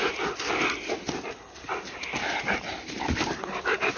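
Dogs panting softly and irregularly while they play-wrestle, with light scuffling on the dirt.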